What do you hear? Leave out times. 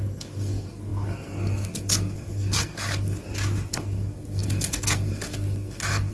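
Kitchen knife cutting chunks off a raw zucchini held in the hand.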